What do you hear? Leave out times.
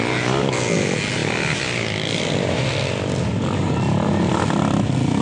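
Dirt bike engines running and revving as riders race over a muddy track, with several engines overlapping and their pitch rising and falling with the throttle.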